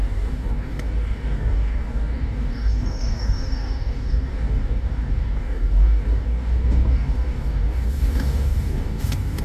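Steady low rumble of a car idling while standing still, heard from inside the cabin, with a few light clicks near the end.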